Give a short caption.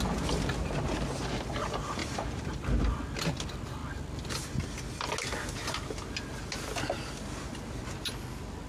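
A 2020 Kia 4x4 running slowly over a rocky dirt track, heard from inside the cabin.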